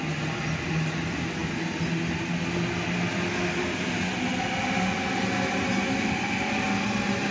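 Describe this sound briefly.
Sydney Trains double-deck electric train running along the platform, its motors giving a whine of several tones that rise slowly.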